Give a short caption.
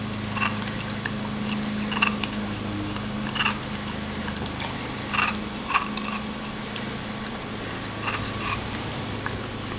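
Rat terrier licking and biting at a frozen watermelon popsicle: irregular wet smacks and clicks of its tongue and teeth, over a steady low hum.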